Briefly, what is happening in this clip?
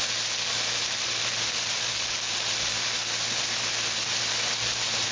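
Walleye fillets frying on the hot flat-top plate of a Blackstone portable griddle: a steady sizzle.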